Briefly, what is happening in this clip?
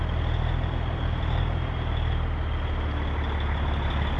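1984 Peterbilt 362 cabover's Caterpillar 3406B inline-six diesel running steadily under load, pulling a lowboy trailer carrying a garbage truck. A thin, steady high whine sits over the engine.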